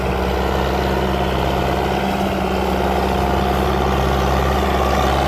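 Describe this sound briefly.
Belarus MTZ-50 tractor's four-cylinder diesel engine running steadily under load while hauling a heavily loaded sugarcane trolley, its note dipping briefly a couple of times.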